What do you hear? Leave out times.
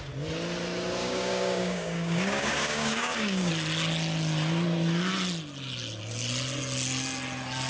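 Lifted Jeep Cherokee XJ race jeep's engine revving as it powers through a slalom, its pitch climbing and dropping again and again with each turn.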